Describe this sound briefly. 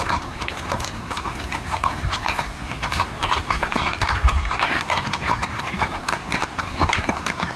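Horse's hooves walking on gravel: a steady run of irregular crunching steps.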